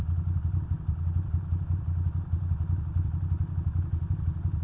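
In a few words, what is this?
motorcycle engine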